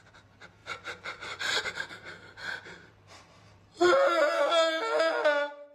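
A man sniffing hard and repeatedly, many quick sniffs in a row, then letting out a loud, drawn-out vocal moan about four seconds in.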